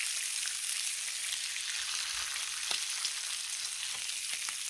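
Bacon strips frying on a Blackstone flat-top griddle: a steady sizzle with a few scattered small pops.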